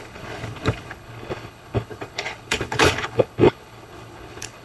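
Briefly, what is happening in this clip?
Plastic snap clips of a Dell Inspiron 3521 laptop's palmrest popping loose as the case is pried apart with a plastic pry tool. Scattered sharp clicks and cracks.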